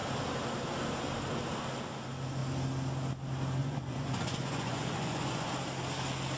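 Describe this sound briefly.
Balemaster 1200 Series hogger and its cross-draft air-conveying system running in a corrugated box plant: a loud, steady machine noise with a low hum.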